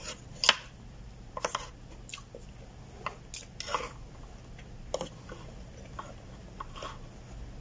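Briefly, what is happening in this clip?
Close-up eating sounds: quiet chewing with scattered sharp clicks and taps of a plastic fork, coming irregularly, sometimes several close together.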